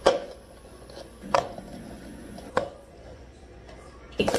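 Three sharp knocks about a second apart as clear plastic cups are set down on a wooden counter and filled with tapioca pearls, then a loud, dense clatter near the end.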